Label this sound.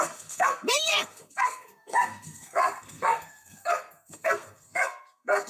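dog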